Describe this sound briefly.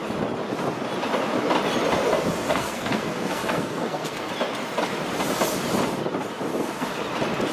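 A Class 43 HST passenger train rolling past at low speed, its coach wheels clattering over rail joints and pointwork in a steady run of clicks and rumble.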